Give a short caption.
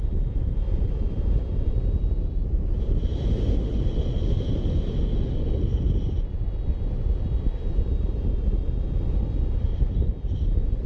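Wind rushing over the microphone of a camera on a paraglider in flight, a dense steady rumble.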